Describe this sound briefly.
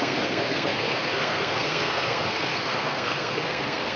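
Rushing water of a rocky mountain stream near a waterfall, a steady, even noise.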